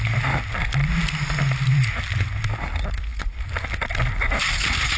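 Snowboard riding fast through deep powder, heard on a handheld pole-mounted action camera: wind buffets the microphone in a steady low rumble over the hiss of the board in the snow, with scattered sharp knocks from the pole.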